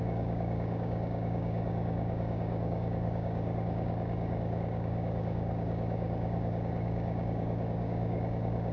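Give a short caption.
Detroit Diesel 12V-71 two-stroke V12 diesel in a Kenworth W900A, idling steadily at an even pitch with no revving.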